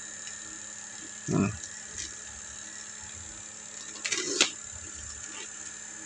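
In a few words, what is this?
packing tape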